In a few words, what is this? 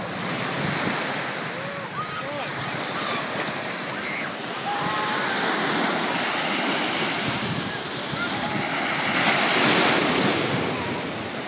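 waves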